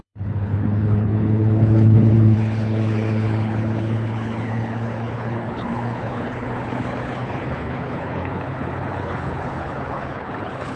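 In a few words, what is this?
engine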